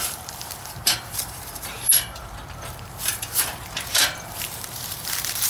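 Four sharp knocks and clanks from a red cruiser bicycle being handled among loose wooden boards, spread over a few seconds. The third knock has a brief high metallic ring.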